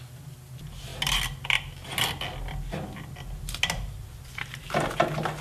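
A plastic zip tie being pulled tight around a bundle of engine-bay wires and hoses, its ratchet teeth clicking in several short pulls.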